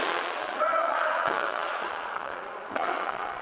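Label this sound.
badminton racket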